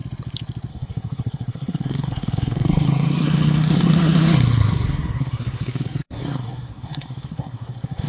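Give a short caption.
Bajaj Pulsar NS200's single-cylinder engine revving up and dropping back several times.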